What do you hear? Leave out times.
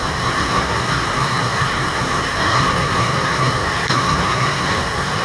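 Motorbike running steadily while riding, with road and wind noise.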